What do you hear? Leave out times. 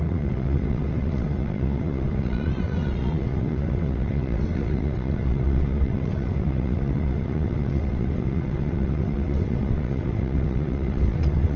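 Steady low rumble of an airliner's engines heard from inside the cabin.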